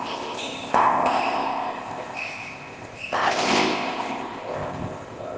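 Racquetball rally: the ball smacks off racquets and the court walls, with a loud hit about half a second in and another about three seconds in, each ringing on in the enclosed court. Short high squeaks, as of sneakers on the hardwood floor, come between the hits.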